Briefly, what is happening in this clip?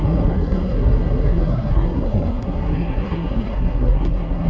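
Steady low rumble of wind and rolling noise from an Apollo Explore electric scooter riding over plaza paving, heard through its handlebar-mounted camera.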